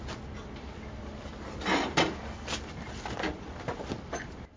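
Clanks and knocks of metal tongs on a 50-pound red-hot steel slab as it is lifted out of a forge furnace: half a dozen separate knocks, the loudest about two seconds in, over a faint low rumble.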